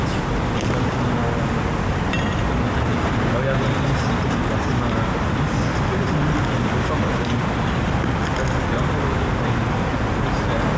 Gare d'Etterbeek, Ixelles, Belgique - Etterbeek station ambience
Trains passing by, a few birds, voice annoucement.
Tech Note : Ambeo Smart Headset binaural → iPhone, listen with headphones.
Brussel-Hoofdstad - Bruxelles-Capitale, Région de Bruxelles-Capitale - Brussels Hoofdstedelijk Gewest, België / Belgique / Belgien